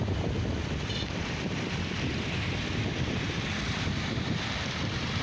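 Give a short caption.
Engines of a procession of vintage tractors running past one after another, blending into a steady low drone that swells slightly as each passes, with wind buffeting the microphone.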